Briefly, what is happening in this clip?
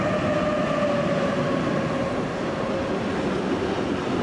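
Electric freight train with intermodal container wagons approaching and passing.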